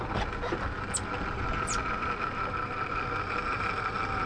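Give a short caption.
Shimano Tiagra 130 electric deep-drop reel free-spooling, its spool whirring steadily as line pays out on the drop.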